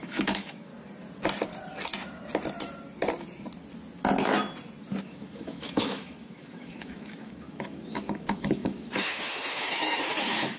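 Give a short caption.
Clicks, knocks and rattles of tools on the plastic housing of an electric hand blower as it is taken apart to remove its burnt stator.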